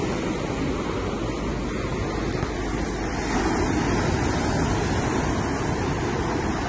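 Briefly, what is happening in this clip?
Sea surf washing against the shore in a steady rush, with wind on the microphone.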